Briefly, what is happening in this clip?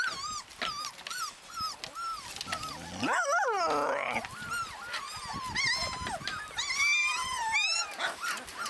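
Husky puppies whimpering and squeaking over and over in short, high-pitched cries.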